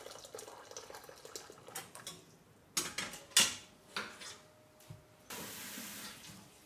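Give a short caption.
Water splashing into a steel saucepan at a gas stove.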